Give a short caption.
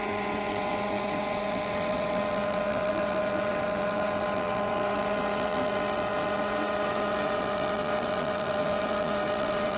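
Tractor-driven farm waste pulverizer and the Farmtrac 6050 tractor's diesel engine running steadily under load with a constant hum and whine, shredding branches and leaves fed into the hopper.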